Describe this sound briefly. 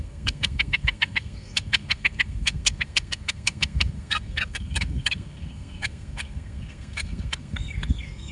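Bulbuls calling at the nest.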